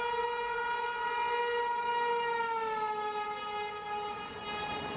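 Electric locomotive horn held in one long blast as the train passes at speed. Its pitch drops about three seconds in as the locomotive goes by, and the rumble of the passing coaches rises beneath it near the end.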